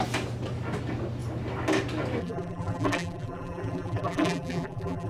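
Scattered sharp plastic clicks and knocks, one every second or so, as a large plastic geared teaching clock is handled and its hands are turned, over a steady low room hum.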